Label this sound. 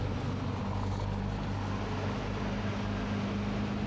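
car engine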